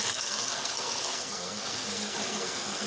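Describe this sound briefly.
Model railway trains running round a small loop of track: electric motors whirring and wheels running on the rails.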